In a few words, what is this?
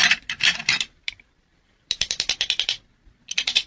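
plastic toys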